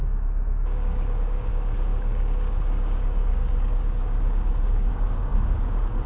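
Narrowboat's diesel engine running steadily at cruising pace, a low, even rumble. A faint steady tone joins in about a second in.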